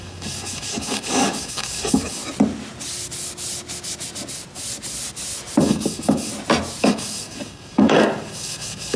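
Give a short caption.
A rag rubbed in strokes along a scorched wooden handle, with a few sharp knocks.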